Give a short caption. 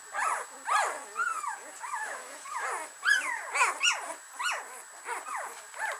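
A litter of 13-day-old Samoyed puppies whimpering and squeaking.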